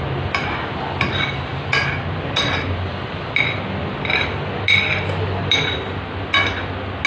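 Metal spoons and forks clinking and scraping against plates during a meal, a dozen or so sharp clinks at irregular intervals, each with a short ring.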